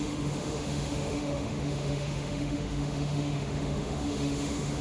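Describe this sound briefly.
E4 series Max double-decker Shinkansen pulling out of the station and running past the platform.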